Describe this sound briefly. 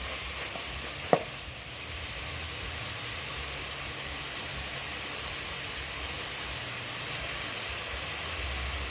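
Beef and lemongrass sizzling as they fry in an aluminium pot.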